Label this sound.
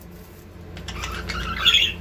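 budgerigar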